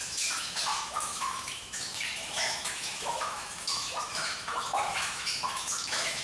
Audun-le-Tiche, France - Two levels mine
In a two levels pit between the grey level and the red level (coulours of stones), the sound of water.